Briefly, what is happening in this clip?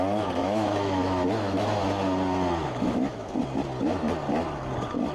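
Off-road dirt bike engine revving up and falling back over and over as the rider accelerates and shifts along a rough trail, with frequent rattles and knocks from the bike over bumps.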